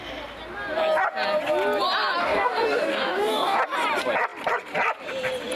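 Border police dog barking and yelping amid the lively chatter of a group of children.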